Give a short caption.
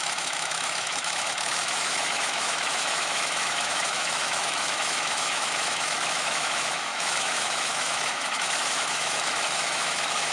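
Rolls-Royce Merlin supercharged V12 aero engine on a static test stand, running loud and steady just after starting, with its propeller turning.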